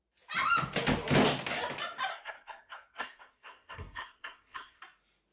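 A woman laughing: a loud outburst, then quick bursts of laughter about four a second that trail off, with a dull thump about four seconds in.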